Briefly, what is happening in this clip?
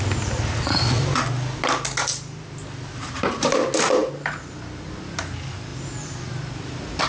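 Plastic parts of a hanging chicken feeder being handled and fitted together.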